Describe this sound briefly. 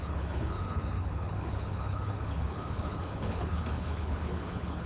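Pickup truck engine running steadily, a low even hum, as it is manoeuvred to hook up to a gooseneck trailer.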